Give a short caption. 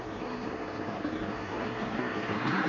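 A two-car Moka-14 diesel railcar approaching out of sight.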